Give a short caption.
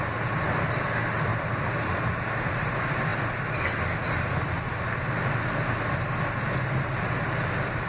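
Interior of a New York City R160B subway car with Alstom propulsion, running along the track.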